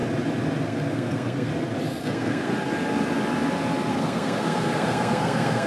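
Diesel heater running steadily: a constant mechanical whir from its fans and pumps. A faint thin whine joins in about two and a half seconds in.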